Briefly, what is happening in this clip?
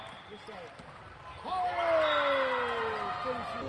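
Indoor volleyball gym ambience.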